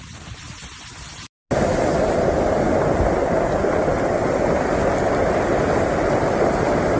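Heavy rain falling steadily. After a brief dropout about a second in, a much louder steady rush of a muddy flash-flood torrent, with a waterfall pouring off a rocky mountainside.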